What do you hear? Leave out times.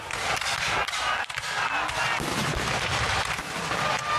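Black-powder musket fire from infantry lines: a dense, uneven crackle of many shots in quick succession.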